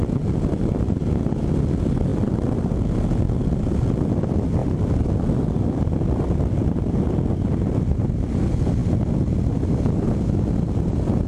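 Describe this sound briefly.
Steady low wind rumble on the microphone while riding a Rusi SSV200 motorcycle at road speed, with the bike's engine and road noise mixed in underneath.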